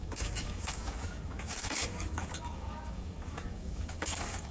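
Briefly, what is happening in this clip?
Bamboo strip ends being cut off with a hand cutting tool to trim the finished weave.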